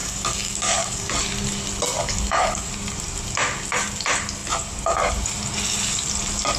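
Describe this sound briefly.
Sliced garlic frying gently in oil in a nonstick wok, a spoon scraping and knocking against the pan in irregular strokes over a low steady hum.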